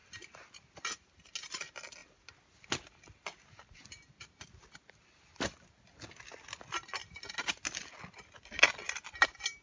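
Steel blade of a folding entrenching tool digging into rocky soil: irregular scrapes and chops, with sharp clinks where it strikes stones, the loudest about eight and a half seconds in.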